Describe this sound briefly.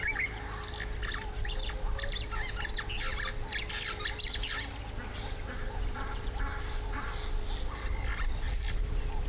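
Wild birds calling and chirping by a river: many short high calls scattered throughout.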